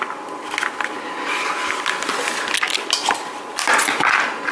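Cooked elbow macaroni tipped from a bowl into a glass baking dish: soft sounds at first, then a few sharp clicks and knocks in the last two seconds.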